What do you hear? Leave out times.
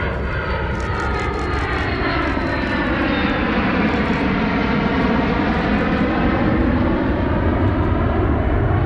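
Jet noise from a three-ship formation of F-2 fighters, each with a single turbofan, passing overhead.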